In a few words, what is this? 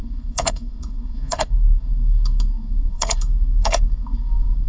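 computer mouse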